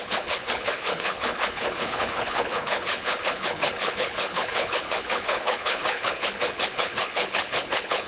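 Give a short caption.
Electric chaff cutter running while green grass and straw are fed into it by hand, its blades chopping the fodder in a fast, even rhythm of strokes.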